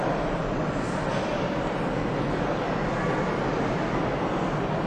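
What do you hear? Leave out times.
Steady, even rushing noise with no distinct events, low and unchanging in level.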